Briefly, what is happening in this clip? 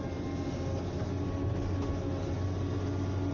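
Caterpillar 120K motor grader's diesel engine running steadily, heard from inside the cab.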